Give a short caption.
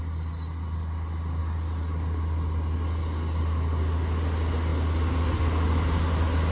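Renfe class 592 diesel multiple unit drawing into the station and standing alongside the platform, its underfloor diesel engines running with a steady low drone.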